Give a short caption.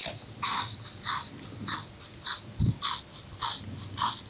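Frozen sponge strips being crunched.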